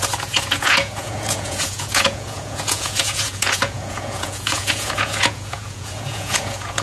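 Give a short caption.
Thin Bible-paper pages of a Cambridge Pitt Minion Bible being turned and flicked by hand: a string of soft, irregular page rustles and flicks.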